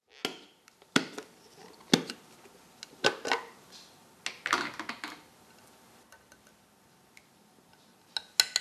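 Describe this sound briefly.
A white ceramic spoon clinking against a clay pot as soup is skimmed, in scattered sharp clicks.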